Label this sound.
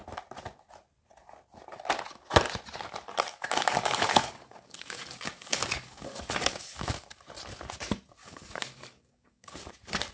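plastic bag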